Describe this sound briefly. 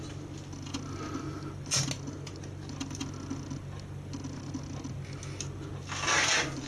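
Handling noise over a steady low hum.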